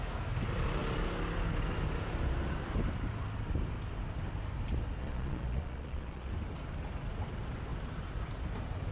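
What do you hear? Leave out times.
Motorbike engines and street traffic in a crowded lane at walking pace: a steady low rumble.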